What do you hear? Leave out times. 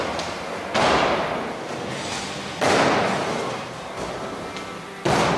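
Skateboard tricks on a wooden ramp floor.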